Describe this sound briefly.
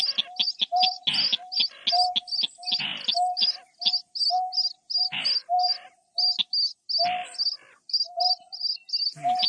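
Recorded night-bird lure calls of the greater painted-snipe and a rail playing together.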